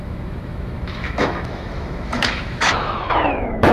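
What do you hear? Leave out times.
Skateboard wheels rolling on concrete.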